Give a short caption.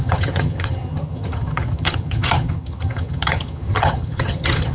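Plastic courier mailer bag crinkling and tearing as it is cut and pulled open by hand: a run of sharp crackles.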